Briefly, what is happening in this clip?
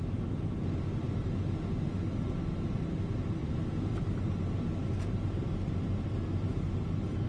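Steady low rumble of engine and airflow noise inside a Boeing 777-200's economy cabin in flight, with a faint steady high tone over it and a few faint ticks scattered through it.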